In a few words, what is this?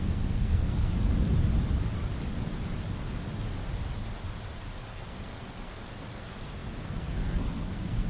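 thunderstorm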